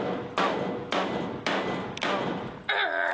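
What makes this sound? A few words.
hammer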